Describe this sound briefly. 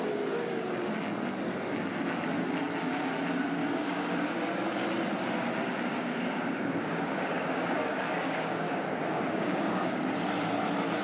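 A field of winged sprint cars racing on a dirt oval: several methanol-burning 360-cubic-inch V8s running hard together, their pitch rising and falling as the cars throttle through the turns and pass by.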